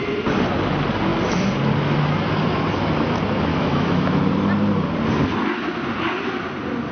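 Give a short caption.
Supercar engines revving and accelerating past on a city street, heard in a run of short clips cut one after another. It opens with a Lamborghini Aventador Roadster's V12, its pitch rising and falling as it revs.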